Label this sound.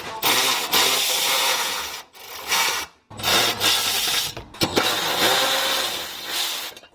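power tool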